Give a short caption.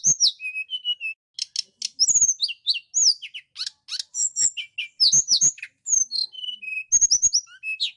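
Male tledekan gunung (sulingan gunung) singing loud and clear without let-up: a rapid, varied stream of high chirps, quick trills and sweeping whistled notes, broken only by brief pauses.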